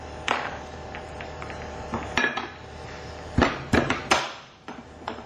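A wooden-handled tool knocking on a thick 10 mm glass shelf as it is broken in half: a series of sharp knocks and clinks, the loudest coming in a cluster about two-thirds of the way in.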